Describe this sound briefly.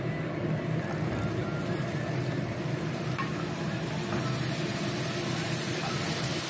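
Onions and spices sizzling in hot oil in a frying pan as they are stirred with a wooden spatula, over a steady low hum.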